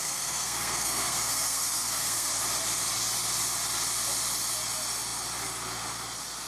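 LMS Stanier Class 5 4-6-0 steam locomotive hissing steam steadily, with a low steady hum underneath.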